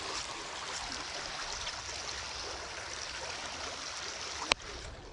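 Water streaming and splashing through the mesh of a cast net as it is hauled out of a muddy creek, a steady rushing hiss that falls away near the end, with one sharp knock just before.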